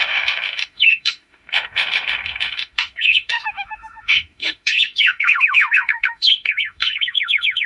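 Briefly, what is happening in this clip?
Budgerigar warbling and chattering.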